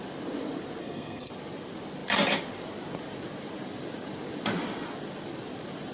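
Panasonic G5 mirrorless camera autofocusing and firing: a short, high focus-confirmation beep, then about a second later the shutter going off with a loud, quick double click. A much fainter click follows a couple of seconds later.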